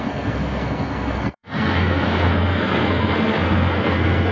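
Motorboat engine running at speed with wind and water rush, heard from on board. The sound cuts out briefly about one and a half seconds in, then comes back with a stronger low engine drone.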